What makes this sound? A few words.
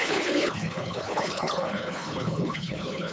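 water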